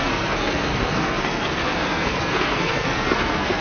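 Steady rushing ambience of an indoor swimming-pool hall, water noise with no distinct events, fading out near the end.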